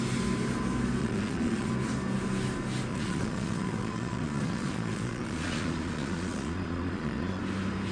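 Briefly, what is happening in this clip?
Hand cleaning at a kitchen counter: irregular rubbing and scrubbing noises coming and going over a steady low hum.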